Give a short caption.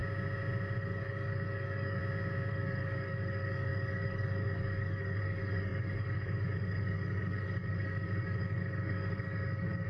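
Helicopter engine and rotor running steadily, heard from inside the cockpit: a steady whine over a low drone that keeps an even pitch and level throughout.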